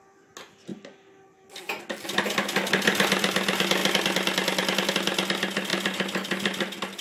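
Sewing machine stitching lace onto the edge of a saree: a couple of light clicks, then from about two seconds in a fast, even clatter of needle strokes over a steady hum, easing off near the end.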